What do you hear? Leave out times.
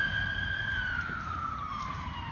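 A siren wailing.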